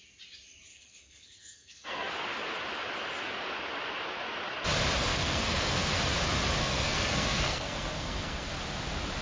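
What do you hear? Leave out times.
Tropical forest ambience: a steady high insect whine, with a bird calling loudly about half a dozen times early on and fainter chirps after.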